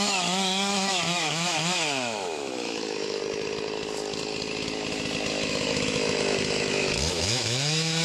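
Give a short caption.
Two-stroke gasoline chainsaw cutting into the trunk of a standing tree, its engine pitch rising and falling again and again as the chain bites into the wood.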